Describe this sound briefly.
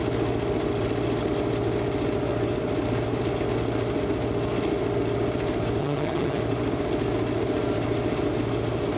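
Victorian T-class diesel-electric locomotive running steadily, heard from inside its cab while underway: a constant engine drone with a regular low pulse and wheel and rail noise.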